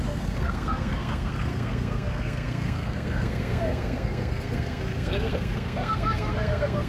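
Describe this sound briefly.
Audi A6 Avant's engine running at low speed and idling, a steady low rumble, with people chattering in the background.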